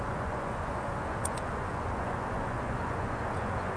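Steady low outdoor background rumble, with two faint short high ticks about one and a half seconds in.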